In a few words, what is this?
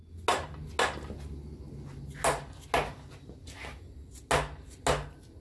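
engine parts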